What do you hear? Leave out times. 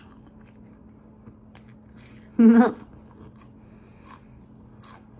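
Close-up mouth sounds of biting and chewing a breaded chicken McNugget: scattered wet clicks and soft crunches.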